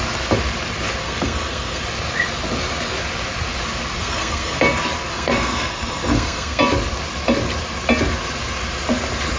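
Chicken and the Cajun 'holy trinity' (onion, celery, bell pepper) with garlic sizzling in a metal pot as they sauté down soft. A wooden spoon stirs them, and in the second half its strokes knock and scrape against the pot about every two-thirds of a second.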